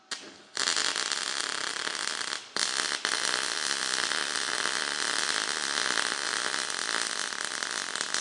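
MIG welding arc running .023 wire on 1/8 inch steel at about 20 volts and 450 inches per minute wire feed, settings that weld a little cold on this plate. The arc strikes with a short stutter about half a second in, then runs steadily, breaking off briefly about two and a half seconds in before restarting.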